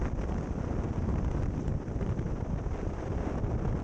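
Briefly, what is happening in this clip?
Steady wind rush buffeting the microphone on a motorcycle riding at highway speed, with the bike's engine and tyre noise blended underneath.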